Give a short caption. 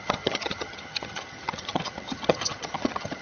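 A hedgehog's claws clicking and tapping on the hard plastic floor of a storage bin as it scurries about, a quick irregular patter with a few louder knocks.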